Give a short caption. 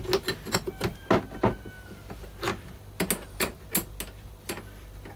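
Hands working on a chainsaw with tools: scattered clicks, taps and knocks of metal and plastic parts.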